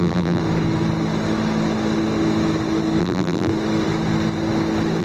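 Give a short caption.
Personal watercraft engine running steadily at high revs to pump water up a flyboard's hose, with the rush of the water jets spraying down onto the lake.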